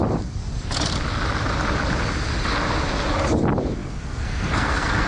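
Wind rushing over a helmet- or bike-mounted action camera's microphone, with a mountain bike's tyres rumbling over a dirt trail on a fast descent. The rush is steady, with a few surges in level.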